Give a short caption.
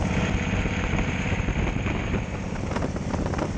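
Cruiser motorcycle engine running steadily at road speed, heard from the rider's seat, mixed with wind rushing over the microphone.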